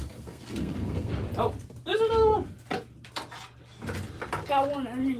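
Wordless vocal sounds, a short rising-and-falling tone about halfway through and a wavering hum near the end, over clicking and rustling as PC power cables are handled, with a steady low hum underneath.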